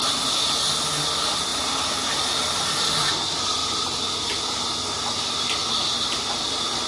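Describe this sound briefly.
Large belt-driven sawmill band saw ripping a thick mahogany slab lengthwise: a steady, high-pitched hiss of the blade cutting through the wood, with faint ticks scattered through.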